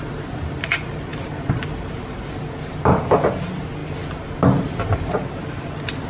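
A few light knocks and clicks of kitchen things being set down, including a glass olive-oil bottle and a wooden pepper mill put on the countertop. The loudest knocks come about three seconds in and again a second and a half later, with small ticks around them.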